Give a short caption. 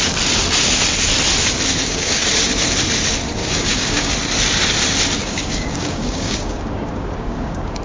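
Crinkling and rustling of a bag of dry cat food being handled, a light crackly patter with no steady tone.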